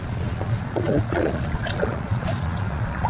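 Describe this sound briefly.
Shallow water in a plastic kiddie pool splashing and sloshing as a puppy wades through it.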